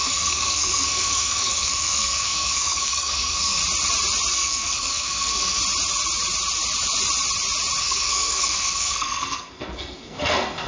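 Airless paint sprayer gun spraying a mist coat: a steady hiss with a steady tone in it, which cuts off about nine and a half seconds in when the trigger is released. After that come a few irregular knocks and bumps, the loudest near the end.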